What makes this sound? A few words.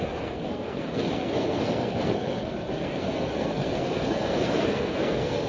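wind noise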